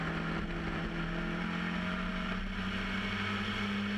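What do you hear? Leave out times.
Onboard sound of a Reynard Formula Ford 1600's 1.6-litre four-cylinder engine running hard. Its pitch climbs slowly as the car gathers speed.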